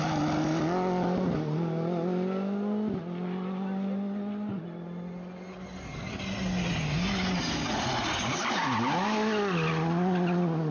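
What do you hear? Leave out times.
Several rally cars pass one after another at full speed on a tarmac stage. Their engines rev hard, with the pitch climbing and dropping sharply through gear changes and lifts.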